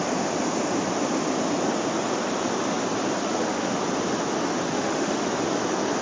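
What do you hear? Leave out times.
Steady rushing of white water from a river tumbling over a low concrete weir and rocky rapids.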